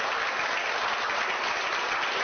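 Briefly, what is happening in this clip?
A large crowd applauding, loud and steady.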